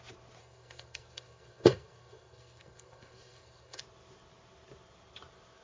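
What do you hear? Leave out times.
Small clicks and taps of parts and tools being handled on a workbench.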